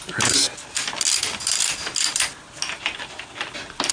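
Ratchet wrench with a 22 mm socket clicking faintly in quick runs as it works the compression loader cap loose on a DVO Diamond suspension fork. There is one run of clicks about half a second in and another near the end, after a short scrape as the socket seats.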